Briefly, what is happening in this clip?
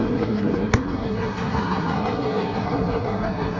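Norfolk Southern freight train's cars rolling through a grade crossing, heard from inside a car.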